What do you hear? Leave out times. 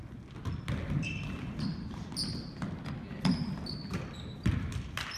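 Basketball bouncing on a hardwood gym floor at irregular intervals, mixed with short high-pitched squeaks of sneakers on the court as players cut and stop.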